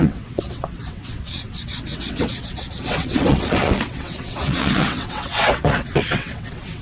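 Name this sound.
marker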